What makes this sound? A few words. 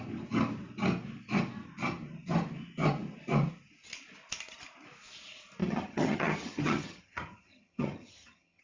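scissors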